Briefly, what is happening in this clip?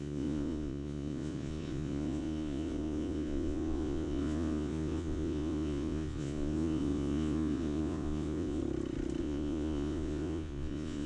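Dirt bike engine running at a steady throttle while riding a rough dirt trail, with occasional knocks and rattles from the bike over the bumps.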